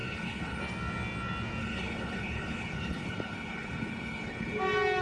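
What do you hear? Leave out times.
DSG-class diesel shunting locomotive running light with a steady engine rumble.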